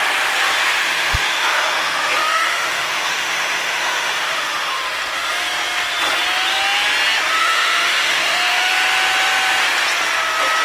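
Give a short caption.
Car engine heard from inside the cabin while driving at speed. Its whine rises and falls in pitch several times as the car speeds up and shifts, over a steady rush of wind and road noise.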